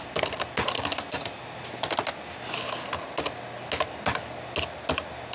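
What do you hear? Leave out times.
Fingers typing on a low-profile white computer keyboard: a fast, irregular run of light key clicks.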